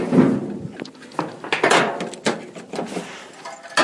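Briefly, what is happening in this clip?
The steel hood of a 1951 International pickup being unlatched and lifted open.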